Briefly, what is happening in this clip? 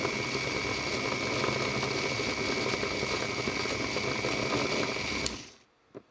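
Ozito rotary tool running and driving a 3D-printed gear train on ball bearings that spins a miniature circular saw blade, with a steady high whine.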